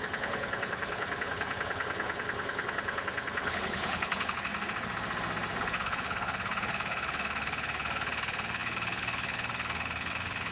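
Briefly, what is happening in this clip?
A 7.5 kW diesel engine runs continuously while it drives a paddle-blade centrifugal fan through a centrifugal clutch.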